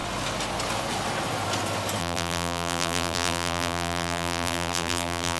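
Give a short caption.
Wire coat hanger making machine running.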